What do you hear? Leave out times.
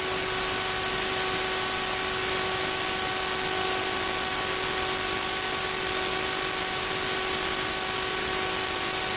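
Steady hiss with a faint hum of several steady tones: electrical noise on the recorded audio channel of an FPV video link, unchanged whether the drone is moving or sitting on the ground.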